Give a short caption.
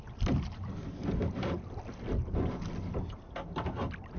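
Sounds of a kayak on the water: irregular knocks and splashes as the paddle and gear bump the plastic hull and dip in the water, with wind rumbling on the microphone.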